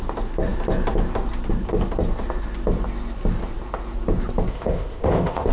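Dry-erase marker writing on a whiteboard: a run of short, faint strokes as letters are written, with a brief louder sound about five seconds in.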